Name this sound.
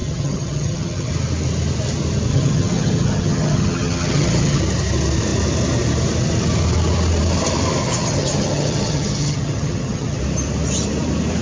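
background noise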